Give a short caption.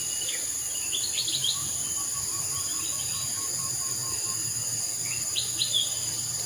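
Steady high-pitched insect drone.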